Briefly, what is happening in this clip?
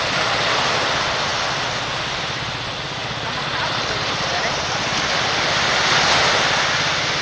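Small engine of a bancarera, a light racing outrigger boat, running steadily on the water. Loud wind noise and surf wash over it.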